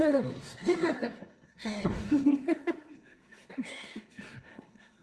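A boy laughing in several short bursts, dying away in the second half.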